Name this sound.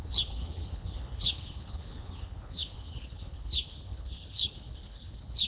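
bird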